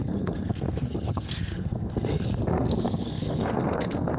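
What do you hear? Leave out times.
Gusty wind buffeting the microphone, a dense, steady low rumble, with scattered clicks and rustles from handling.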